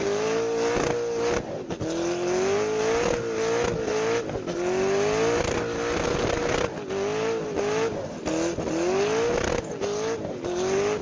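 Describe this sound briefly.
Twin-turbocharged V8 car doing burnouts.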